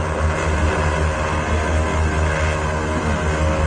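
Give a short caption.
Large X1400 industrial multirotor drone hovering, its propellers giving a steady, even drone with a strong low hum and layered tones.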